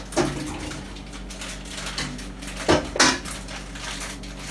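Kitchen tap running into the sink while a metal strainer is rinsed, with a few knocks of kitchenware against the sink. The loudest is a pair of sharp clanks about three seconds in.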